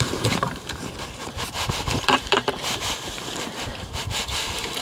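Potting soil pouring out of a plastic bucket into a fabric-lined hayrack planter: a soft crackling rustle, with two sharp clicks a little over two seconds in.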